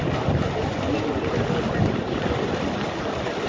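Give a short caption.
Shallow water running steadily across the stone basin of the Louvre pyramid fountains.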